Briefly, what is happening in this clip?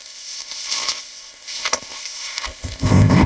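Irregular crackling and rustling of twigs and brush underfoot among storm-felled spruce.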